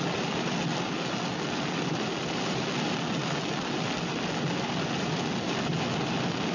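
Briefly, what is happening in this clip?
Loud, steady downpour of heavy rain hitting a moving car's roof and windshield, heard from inside the cabin and mixed with engine and tyre noise on the flooded road.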